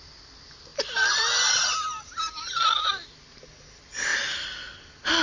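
A woman wheezing with laughter in four breathy, gasping bursts. The last and loudest comes a little over four and a half seconds in and falls in pitch.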